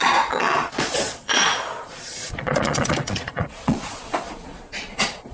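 Ceramic kitchenware clattering: a ceramic ladle knocking against a bowl and the rim of the pot as a drink is ladled out, then plums tumbling out of a plastic colander onto a ceramic plate in a run of quick knocks.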